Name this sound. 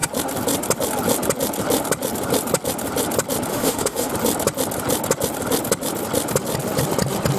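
stationary engine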